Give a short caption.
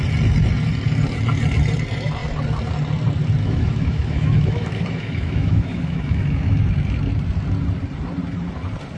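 Muscle car engines idling at a drag-strip starting line with a loud, steady rumble that wavers in level.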